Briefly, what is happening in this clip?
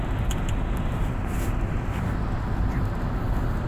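Steady low road rumble of a car driving along a motorway, heard from inside the cabin: tyre and engine noise.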